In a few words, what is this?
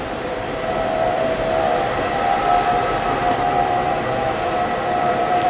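passenger train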